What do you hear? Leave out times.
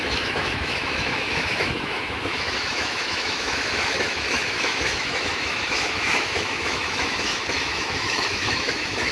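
A long freight train of high-sided open wagons rolling past.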